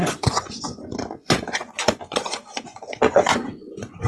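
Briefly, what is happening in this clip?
Cardboard trading-card box being handled and opened by hand: irregular clicks, scrapes and rustles of card stock under the fingers.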